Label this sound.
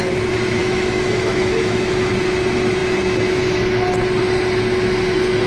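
appliance motor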